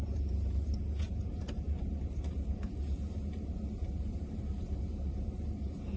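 Vehicle engine and tyres making a steady, deep rumble while driving slowly over a grassy dirt track, heard from inside the vehicle, with occasional light clicks and knocks from the bumpy ride.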